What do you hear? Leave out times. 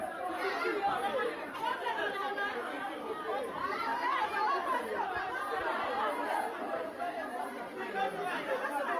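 Crowd of many people talking over one another in a packed room, a continuous babble of overlapping voices.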